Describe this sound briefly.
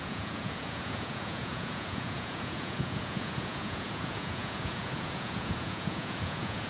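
The swollen Ciliwung River in flood, its floodwater rushing in a steady, unbroken roar; the river is still rising.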